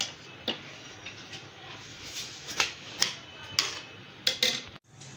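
Metal serving spoon scraping and clinking against a steel cooking pot and a plate while biryani rice is dished out: a string of irregular short clinks and scrapes.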